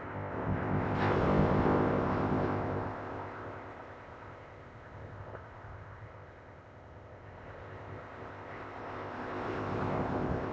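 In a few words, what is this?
ocean waves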